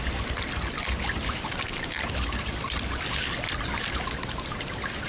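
A small stream trickling, with scattered faint clicks and plinks.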